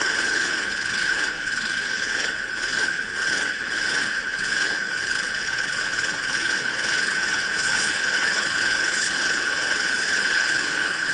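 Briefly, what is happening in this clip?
Indoor racing go-kart running at speed on track, with a steady high-pitched whine held throughout.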